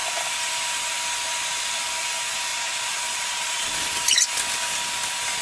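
Handheld shower sprayer running, water hissing steadily onto a dog's head and coat during rinsing, with a thin steady tone under the hiss. A short squeak comes near the start and a brief splash about four seconds in.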